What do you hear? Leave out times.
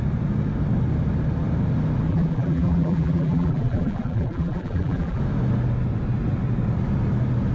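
Ford Mustang GT's 5.0-litre V8 running steadily on the move, heard from inside the cabin over a steady rush of road noise. The engine note shifts a little in pitch now and then.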